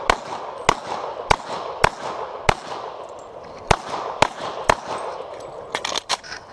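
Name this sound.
pistol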